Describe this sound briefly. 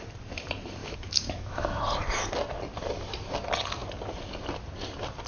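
Close-up mouth sounds of a person eating by hand.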